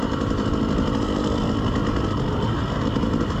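KTM 300 two-stroke enduro dirt bike engine running at a steady, light throttle as the bike rolls along a dirt track, heard from the rider's own bike.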